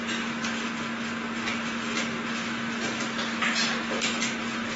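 A steady hum under light, irregular clicks and ticks, which come more often from about three and a half seconds in.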